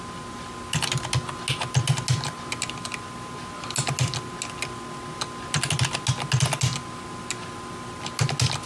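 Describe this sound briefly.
Keystrokes on a computer keyboard's number pad, typed in four short bursts of clicks over a faint steady hum.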